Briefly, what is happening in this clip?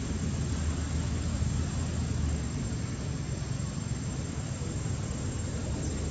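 Steady low rumbling background noise with no clear breaks, and a thin, faint high tone held steady above it.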